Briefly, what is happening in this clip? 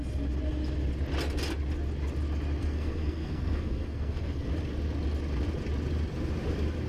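Pickup-truck bus driving along a street, heard from its open rear step: a steady low rumble of engine and road noise.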